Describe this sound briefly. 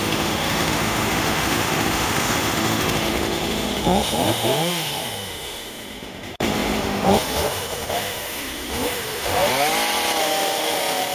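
Small carving chainsaw running.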